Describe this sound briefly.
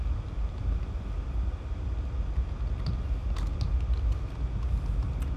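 Steady low room hum.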